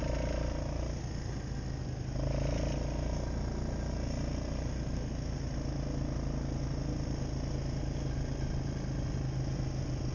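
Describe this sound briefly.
Quad bike (ATV) engine running steadily while riding along a dirt track.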